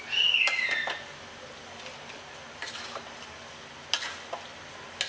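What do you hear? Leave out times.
Wooden spatula stirring chunks of raw jackfruit in a large metal pot, with scattered sharp knocks and scrapes against the pot.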